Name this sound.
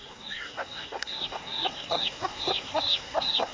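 chick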